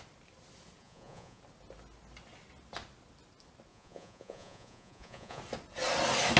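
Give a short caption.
Sliding paper trimmer cutting cardstock.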